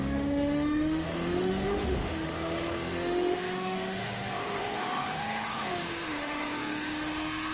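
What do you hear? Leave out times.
Supercharged Coyote 5.0 V8 of a 1979 Ford Fairmont drag car on low boost, heard from inside the cabin. It idles steadily on the line.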